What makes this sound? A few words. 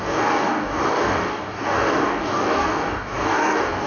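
rubbing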